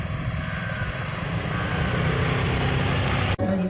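A steady, noisy din with indistinct voices in it, slowly growing louder, then cut off abruptly near the end.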